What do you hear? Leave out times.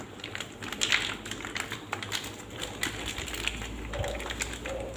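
Crinkling of a plastic condiment sachet being handled and squeezed, with many light clicks and taps of a small plastic cup and a spoon against a bowl.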